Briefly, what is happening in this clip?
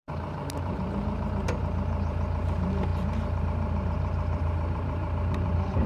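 Vehicle engine running with a steady deep hum, heard from on board.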